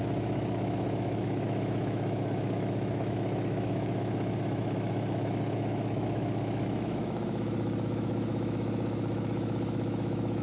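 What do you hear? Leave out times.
Steady drone of a light aircraft's piston engine and propeller, heard from inside the cabin in cruise flight.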